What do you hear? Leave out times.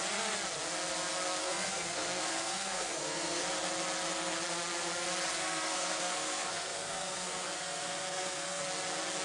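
DJI Phantom 3 Advanced quadcopter in flight: its four electric motors and propellers give a steady multi-toned buzzing whine.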